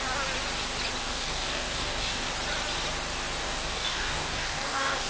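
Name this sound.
insect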